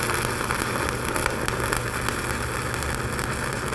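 Stick-welding arc burning a 7018 5/32-inch electrode at about 190 amps: a steady, dense crackle as a bead is run.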